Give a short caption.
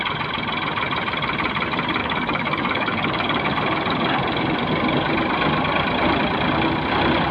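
Tractor-driven wheat thresher running steadily and loudly while wheat sheaves are fed into it, with the tractor engine working under the load.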